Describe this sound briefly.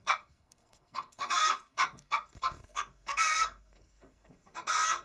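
Chickens clucking.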